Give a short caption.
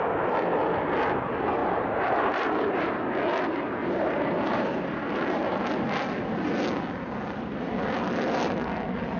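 An F-22 Raptor's twin Pratt & Whitney F119 afterburning turbofans roaring during a display flight.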